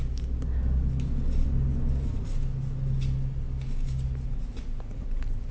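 Wooden knitting needles working knit stitches: faint scattered clicks of needle on needle and the soft rub of yarn being drawn through.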